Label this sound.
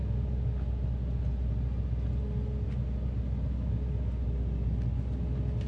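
truck engine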